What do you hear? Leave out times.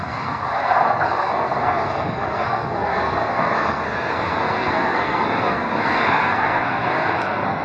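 Boeing 737-300's CFM56-3 turbofan engines whining on final approach.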